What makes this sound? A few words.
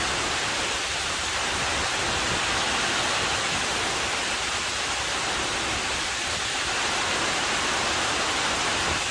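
rain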